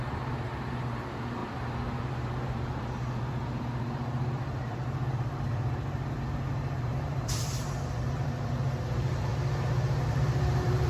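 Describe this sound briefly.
Metra push-pull commuter train of bilevel cars rolling past at low speed, with steady wheel-on-rail noise over the low drone of the diesel locomotive pushing at the rear.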